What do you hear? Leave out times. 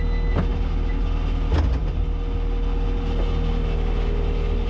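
Skid steer loader engine running steadily, heard from inside the cab.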